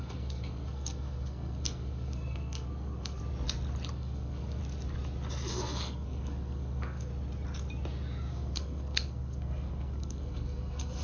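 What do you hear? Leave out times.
Close-up mouth sounds of eating a soft, chewy, gelatinous food: scattered wet smacks and clicks.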